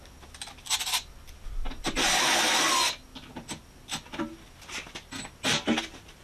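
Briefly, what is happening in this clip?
Hand-tool clicks and knocks while screws are being taken out of a side-by-side's cargo box.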